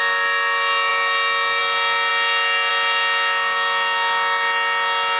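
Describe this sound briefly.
Emergency Alert System style attention tone: a loud, steady chord of several pitches held unchanged, with no rise or fall.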